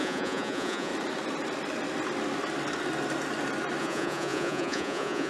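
Shark AV2501AE robot vacuum running on carpet: a steady whirr from its suction motor and brushes, with a low hum underneath.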